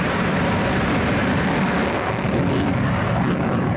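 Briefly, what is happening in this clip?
Lockheed Martin F-22 Raptor's twin Pratt & Whitney F119 afterburning turbofans running at full power with afterburners lit: a loud, steady, rough jet noise.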